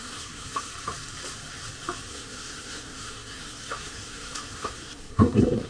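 Fried rice with octopus sizzling in a pan as it is stir-fried: a steady sizzle with light clicks and scrapes of a wooden spatula against the pan. A brief, louder thump comes near the end.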